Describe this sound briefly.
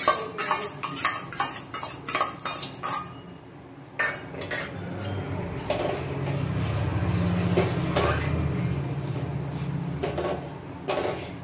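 A steel spatula and spoon clinking and scraping against a steel pan while batter is stirred into coconut milk.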